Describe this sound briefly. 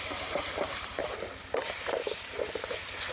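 Fish frying in oil in a steel wok over a wood fire, sizzling, while a wooden spatula scrapes and taps against the wok in irregular clicks.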